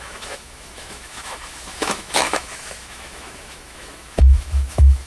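Three dull, low thumps in quick succession about four seconds in, after several seconds of faint room sound.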